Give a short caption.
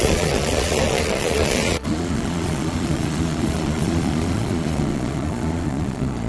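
Water rushing past a boat moving at sea, with wind on the microphone.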